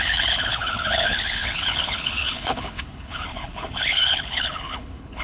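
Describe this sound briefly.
Axial SCX24 Bronco micro RC crawler's small electric motor and gear drive whining, rising and falling with the throttle as it crawls slowly over rocks. The tyres and chassis give scattered clicks and knocks on the stone.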